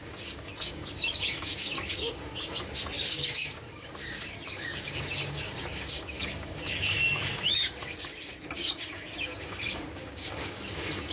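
Caged doves pecking grain from plastic feed trays: a rapid, irregular clicking of beaks on seed and plastic, with a few high chirps from other birds in the middle.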